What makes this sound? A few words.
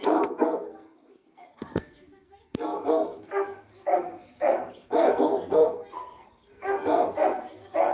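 dog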